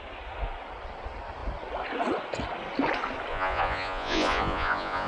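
River water rushing around an inflatable boat, with paddle strokes splashing and knocking from about one and a half seconds in, the strongest about four and a half seconds in.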